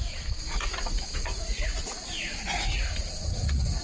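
Steady high-pitched chirring of insects, with scattered light clicks and a bird's falling call twice around the middle. A low rumble of wind or handling on the microphone is the loudest part near the end.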